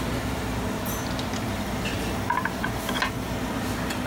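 Kitchen sounds over a steady machine hum: a stainless-steel oven door is pulled open at the start, then a few sharp metallic clinks come around two and three seconds in as a hot cast-iron skillet is handled.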